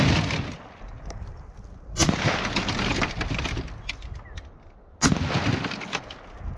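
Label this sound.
rifle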